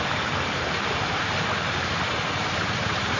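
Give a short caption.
Small river flowing steadily, a continuous even rush of moving water.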